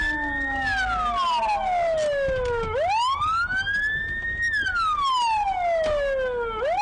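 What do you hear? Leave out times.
Police siren in wail mode.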